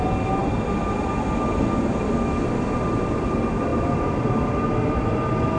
At the Bruges station. Passengers are in a hurry : sound of the suitcases on the cobblestones. Entering into the station, intense reverberation in the reception hall. A person explains what to do to tourists. Walking to the platforms, intercity trains upcoming. Supervisors talking and some announcements.
Brugge, Belgium, 16 February 2019, 10:50